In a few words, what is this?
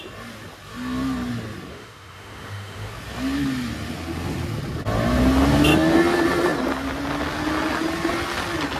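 motorcycle engine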